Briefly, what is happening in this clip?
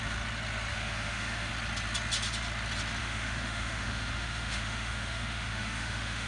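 Massey Ferguson 383 tractor's four-cylinder diesel engine running steadily while it pulls and drives a Vermeer 504 round baler baling hay from windrows.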